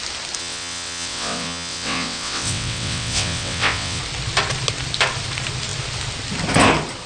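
Light rain falling, a steady patter with scattered ticks of drops. A low rumble joins a few seconds in, and a brief, louder rustle comes near the end.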